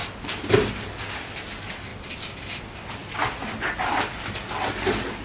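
A tabby cat pouncing on and wrestling a feather wand toy on carpet: soft scuffles, rustles and light thumps, the loudest a soft knock about half a second in.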